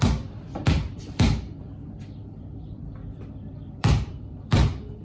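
A basketball bouncing on a tiled floor in a one-handed dribble: three bounces about half a second apart, a pause of about two and a half seconds, then three more.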